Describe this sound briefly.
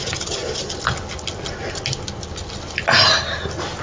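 Hands pressing and working loose potting soil around a plant in a plastic pot: soft rustling and crumbling, with a few knocks.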